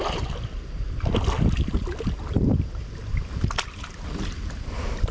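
A hooked carp thrashing at the surface of the water, splashing several times as it is played toward the bank, over steady wind buffeting the microphone.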